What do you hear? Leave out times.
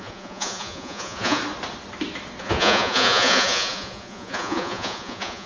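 Plastic locking lids being snapped shut on glass food-storage containers: a run of clicks, taps and clatter as the containers are handled and stacked. Sparser knocks and clatter follow later, as a refrigerator is opened.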